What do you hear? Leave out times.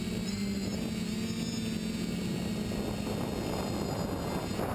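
FPV quadcopter's electric motors and propellers whining steadily, heard close from a camera mounted on the drone.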